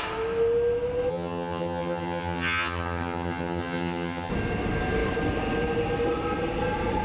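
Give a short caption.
Electric suburban train pulling away, its traction motors whining in a rising pitch as it gathers speed. After a break, an X'Trapolis electric train runs in with a steady hum, its wheels clicking over rail joints and points.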